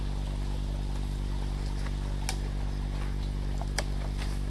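Footsteps through dry forest undergrowth, with two sharp snaps of twigs or stems, one about halfway through and one near the end, over a steady low electrical hum.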